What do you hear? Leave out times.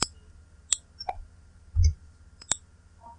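Computer mouse and keyboard clicks: about nine sharp clicks at uneven intervals, two of them duller thumps.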